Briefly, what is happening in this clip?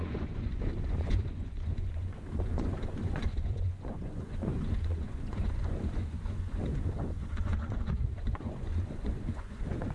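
Wind buffeting the microphone of a camera riding on a mountain bike, with the bike rattling and knocking over a rocky dirt trail on a fast downhill descent. A steady heavy rumble runs under frequent short jolts and clatters from the rough ground.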